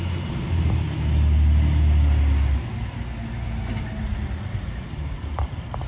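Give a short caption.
Diesel garbage truck engine running and revving up and back down a few times as its hydraulic packer compacts a load of yard waste.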